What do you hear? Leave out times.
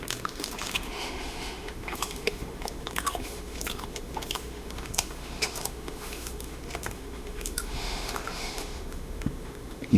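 Close-miked chewing and wet mouth sounds of someone eating creamy fettuccine noodles, with scattered small clicks and a few sharper taps, including fork clinks against the glass baking dish.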